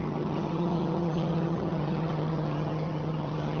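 A steady mechanical drone, like a motor or engine running, holding one unchanging pitch, over a wash of outdoor background noise.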